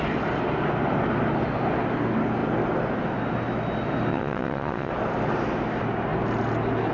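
Two police helicopters, a BO-105 and an EC-135, flying past overhead with a steady rotor and turbine din.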